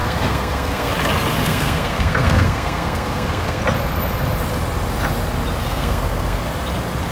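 Excavator's diesel engine running steadily under load while it shoves a steel sand-dredge pontoon across dirt. A few short knocks and creaks come from the hull, and the sound swells briefly about two and a half seconds in.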